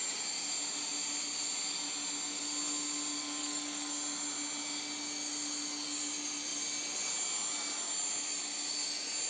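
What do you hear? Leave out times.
Alfawise AR182BLDC cordless stick vacuum's brushless motor running steadily with a high whine.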